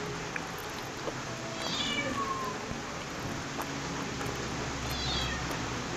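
A cat meowing, two high calls that fall in pitch, about two seconds in and again about five seconds in.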